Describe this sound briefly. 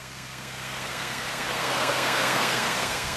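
Small waves washing up a sandy beach.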